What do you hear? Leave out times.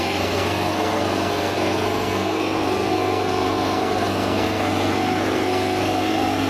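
Sonalika tractors' diesel engines running flat out under heavy load as they pull against each other in a tug-of-war, a loud, steady drone that holds one pitch throughout.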